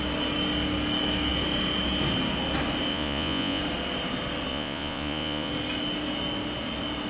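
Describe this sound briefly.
PVC marble sheet extrusion line running: a steady machine drone from the extruder's big electric drive motor and the rest of the line, with a constant high tone over a low hum.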